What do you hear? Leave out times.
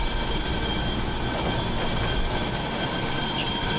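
Electric passenger train at the platform, a steady high-pitched whine over a low rumble.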